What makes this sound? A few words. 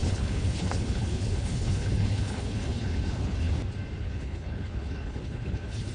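rumble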